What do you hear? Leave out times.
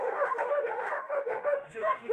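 Guard dog barking rapidly and without pause, worked up during attack and bite training.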